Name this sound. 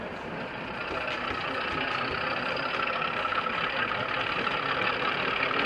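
model train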